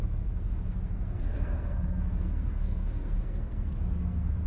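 Steady low drone of the ferry's engines and machinery, heard throughout the passenger deck while the ship is under way.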